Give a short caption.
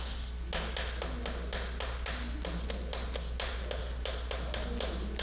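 Chalk tapping on a chalkboard as characters are written.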